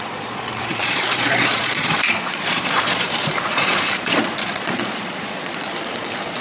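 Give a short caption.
A caravan's door being unclipped and moved: scattered clicks and knocks with rustling.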